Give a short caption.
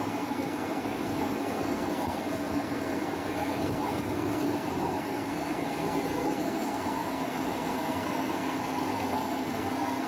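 Motorodillo, a handmade rail trolley driven by a motorcycle engine, running steadily along the track: the engine's steady drone mixed with the rumble of its wheels on the rails, with a few faint clicks.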